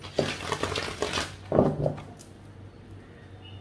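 A deck of tarot cards being handled between shuffles: a run of light clicks and taps of the cards for about the first second and a half, then much quieter.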